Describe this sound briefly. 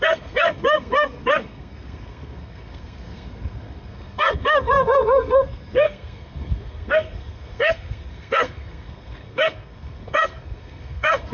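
Dog barking repeatedly: single barks spaced out.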